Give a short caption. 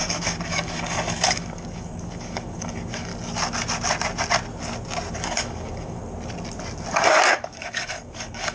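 Fillet knife scraping and sawing along the scaled skin of a sheepshead fillet on a plastic fillet board, in uneven strokes.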